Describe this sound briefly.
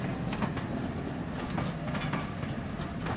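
A train running past at speed, its wheels clicking steadily over the rail joints.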